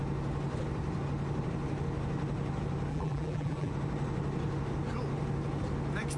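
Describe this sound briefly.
Semi truck's engine and road noise droning steadily inside the cab, with a constant low hum.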